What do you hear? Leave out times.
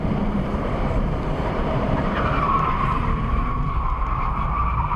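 Car tyres squealing as cars drift.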